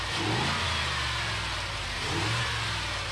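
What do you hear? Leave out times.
Ford F-250 Super Duty pickup's V8 engine revving and pulling hard, loud and continuous with repeated swells in pitch.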